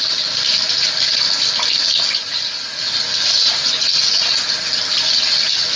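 Bathroom sink tap running steadily, with light splashing as water is used to rinse off face cleanser.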